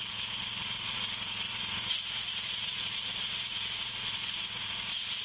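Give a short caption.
Engine-driven rice thresher running steadily: a small petrol engine turning the spiked threshing drum while bundles of rice stalks are fed in to strip the grain.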